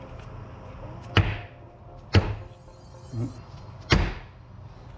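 Rubber mallet striking a steel socket three times, about a second apart, to tap a bushing into a motorcycle lever held in a bench vise.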